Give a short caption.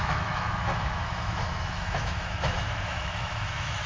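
Heavy farm machinery at a maize silage harvest, tractor and forage harvester engines, running as a low steady drone.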